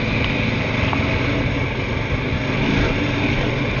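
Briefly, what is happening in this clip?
Honda Foreman 500 ATV's single-cylinder four-stroke engine running steadily under way, with a few sharp knocks along the way.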